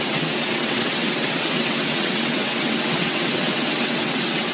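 Hail falling steadily and densely, hailstones striking the ground of a garden yard in an even, unbroken hiss.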